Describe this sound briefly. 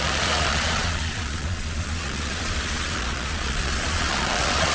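Small waves lapping and breaking on a sand-and-pebble beach, with a steady low wind rumble on the microphone.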